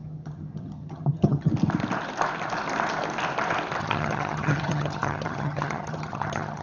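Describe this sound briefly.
A cough.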